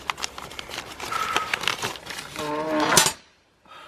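A paper permit crinkling and rustling as it is pushed into a black metal drop box, with scattered small clicks and taps from the box, then one sharp clank from the box a little after three seconds in, the loudest sound, before the sound cuts out suddenly.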